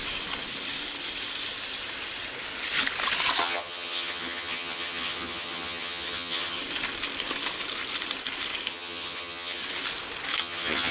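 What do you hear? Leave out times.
Mountain bike rolling along a dirt or gravel trail: a steady rush of tyre noise with scattered clicks and rattles.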